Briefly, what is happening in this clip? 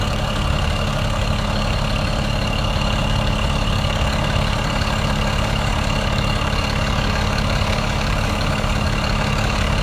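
Vehicle engine idling steadily, heard from inside the cabin: a constant low rumble with a steady hum that does not change.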